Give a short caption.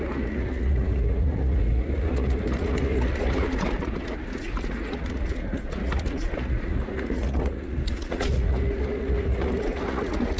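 Specialized Turbo Levo electric mountain bike on a rough dirt trail. Its mid-drive motor whines steadily, the pitch wavering with the pedalling, over a low rumble of wind and tyres. Scattered sharp knocks and rattles come from the bike over rocks.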